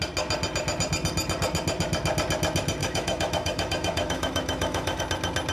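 Excavator's hydraulic drilling attachment hammering into a concrete road in a fast, even run of about seven blows a second, with the machine's engine running underneath.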